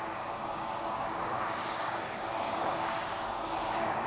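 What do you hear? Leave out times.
Vacuum cleaner running steadily with a brush nozzle drawn over a cat's fur; the rushing suction noise swells and fades as the nozzle moves over the coat.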